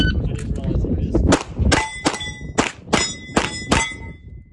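A shot timer's start beep, then about a second and a half later a rapid string of about seven pistol shots at steel targets, with the plates ringing with a metallic clang after hits. The ringing dies away shortly after the last shot.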